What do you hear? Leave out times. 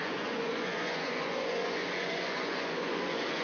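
A field of big-block V8 dirt modifieds racing around the track: a loud, continuous engine din, with engine notes rising and falling as cars go by.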